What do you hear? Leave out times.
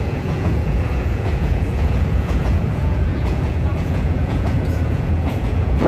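Passenger train carriage running on the rails, heard from inside with its windows open: a steady low rumble and rattle.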